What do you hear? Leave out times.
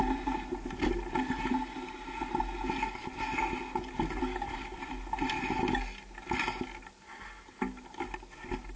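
Small motorcycle engine running at a steady, low pace while riding slowly over a dirt and gravel track.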